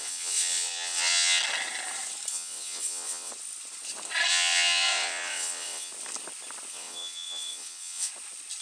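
Two short, loud, breathy blasts from elephants around a newborn calf: one about a second in and a longer one about four seconds in. Soft rustling and ticking in the grass between them.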